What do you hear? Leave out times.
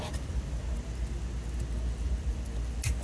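Bonsai scissors snipping small conifer shoots.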